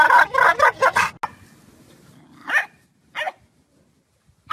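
A black dog vocalizing in a car with a rapid, choppy run of yowls that stops after about a second and a half. Then three short, separate puppy barks follow, spaced a second or so apart.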